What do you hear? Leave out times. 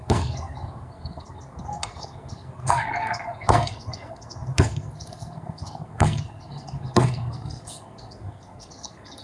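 Basketball bouncing on an outdoor hard court.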